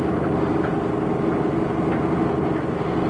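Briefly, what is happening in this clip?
Diesel engine of a large crawler derrick crane running steadily, a constant low hum with no change in pitch.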